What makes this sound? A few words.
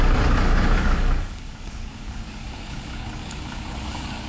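truck engine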